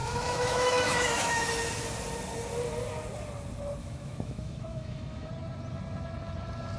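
Radio-controlled electric speedboat passing at speed: the high-pitched whine of its electric motor and the hiss of its hull over the water swell to their loudest about half a second in. The sound then eases off to a steadier, quieter whine as the boat runs on across the lake.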